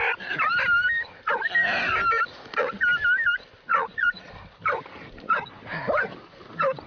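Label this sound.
dog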